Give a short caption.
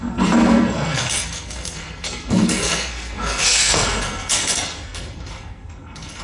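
A weightlifter's forceful breaths and short grunts while setting up under a loaded bench-press bar.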